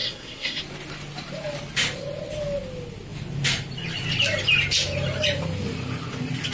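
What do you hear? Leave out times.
Budgerigars and cockatiels chattering in an aviary.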